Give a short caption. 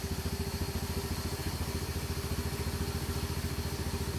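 Large sawmill band saw running steadily as a margosa (neem) log is fed through the blade, a loud continuous mechanical drone with a fast, even rattle underneath.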